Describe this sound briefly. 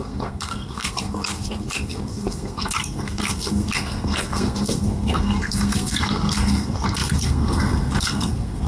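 Close-up mouth sounds of a person eating fufu with peanut soup by hand: chewing, with many sharp, wet clicks and smacks of the lips coming irregularly.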